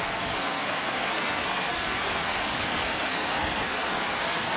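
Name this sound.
river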